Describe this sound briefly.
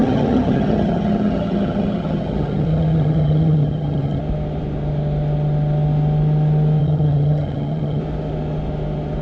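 Porsche 718 Spyder's 4.0-litre flat-six running through its sports exhaust while driving, the note stepping in pitch at each gear change.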